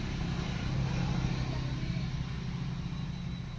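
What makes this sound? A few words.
engine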